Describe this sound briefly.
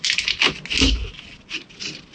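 Plastic split wire loom being opened and worked over a bundle of wires by hand.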